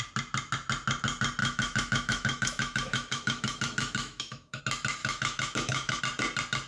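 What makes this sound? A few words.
spoon stirring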